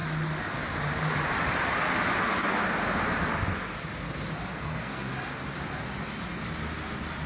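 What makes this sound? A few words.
car engine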